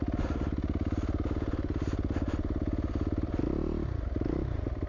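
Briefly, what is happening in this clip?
Yamaha YZ250F dirt bike's single-cylinder four-stroke engine running on the trail, its revs rising and falling again and again as the throttle is worked on and off.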